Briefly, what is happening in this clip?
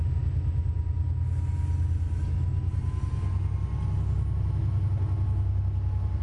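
Freight train wagons rolling past close by: a steady low rumble of wheels on the rails.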